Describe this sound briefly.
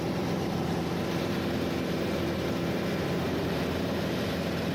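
Piper light aircraft's piston engine and propeller droning steadily, heard from inside the cabin in flight.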